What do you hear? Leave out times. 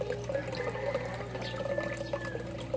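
Chickens clucking faintly.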